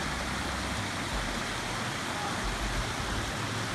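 Shallow creek water spilling over small rock ledges in low cascades: a steady rushing of water.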